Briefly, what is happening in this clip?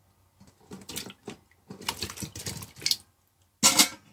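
Corn cobs and carrot chunks sliding off a plastic colander into a stainless steel pot of water, a rustling, splashing run of noise.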